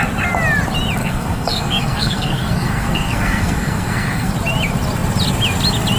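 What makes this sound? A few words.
bird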